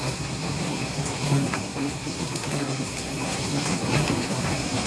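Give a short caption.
Passenger train running along the line, heard from inside the car: a steady rumble of wheels on rail with a few scattered clicks.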